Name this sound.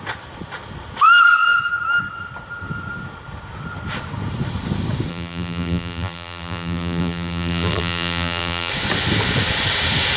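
steam locomotive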